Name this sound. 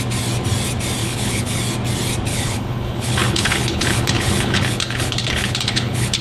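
spray can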